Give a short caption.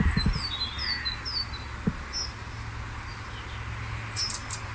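Dawn chorus: birds calling with short high chirps scattered throughout, over a faint low hum.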